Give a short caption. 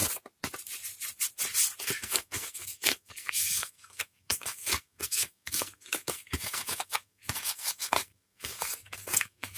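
A cloth rag wiping and rubbing over a petrol brush cutter's engine parts in gloved hands, in irregular scrubbing strokes broken by short pauses.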